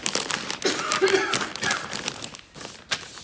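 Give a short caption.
Paper masking sheets (paper car floor mats) crinkling and rustling as they are crumpled and pushed into place around a car seat before spraying. It comes in two spells.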